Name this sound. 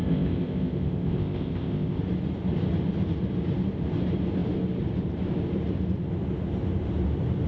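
subway train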